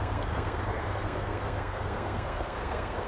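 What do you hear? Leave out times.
Steady rush of flowing stream water.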